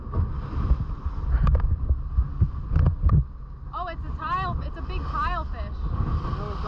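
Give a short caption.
Motorboat running at speed, with a steady engine and hull rumble and wind buffeting the microphone.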